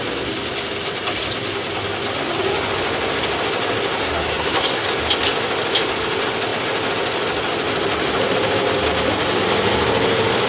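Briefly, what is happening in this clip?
Several multi-needle embroidery machines stitching at once.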